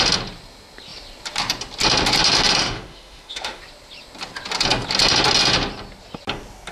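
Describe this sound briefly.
A baboon jiggling and yanking the metal handle of a wood-framed glass door.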